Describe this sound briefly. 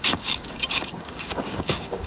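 Plastic snow brush and ice scraper scraping packed snow off a car's windshield.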